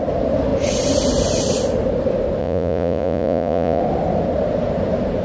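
Steady low rushing rumble of wind, with a brief high hiss about half a second in.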